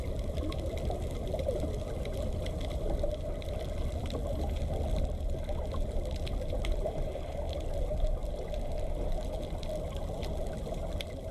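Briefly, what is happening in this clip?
Steady hum of a boat engine heard underwater, over a heavy low rumble of water against the camera.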